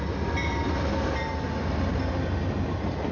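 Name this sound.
passenger train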